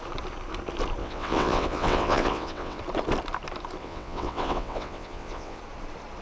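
Mountain bike rolling downhill over bumpy grass, its frame and parts rattling and knocking unevenly, busiest about one to two seconds in.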